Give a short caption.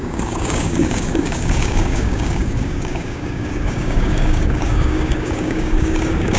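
Electric scooter riding along a boardwalk: a steady rumble of the wheels rolling over the surface with wind on the microphone.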